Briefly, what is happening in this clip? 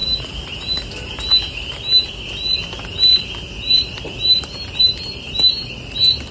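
Night chorus of insects, a steady high cricket-like trill, over a soft patter of light rain.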